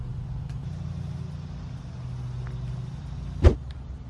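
Steady low hum of a motor vehicle's engine, with one sharp click about three and a half seconds in.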